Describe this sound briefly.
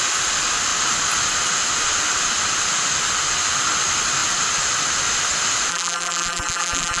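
A loud, steady hiss that does not change, with no other sound standing out.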